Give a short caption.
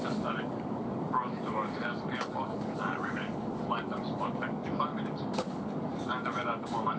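Steady cabin noise of an Airbus A350-900 airliner in flight, heard from inside the cabin, with faint indistinct voices behind it.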